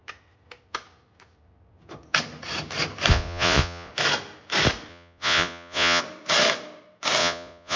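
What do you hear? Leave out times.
Hand ratchet tightening a bolt down: a few single clicks.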